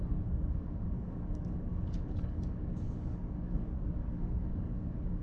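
A steady low rumble with a faint hum under it, and a few short high-pitched chirps about two to three seconds in.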